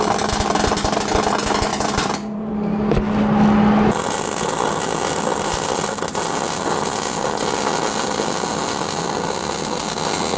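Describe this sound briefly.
Arc welding on thick steel brackets.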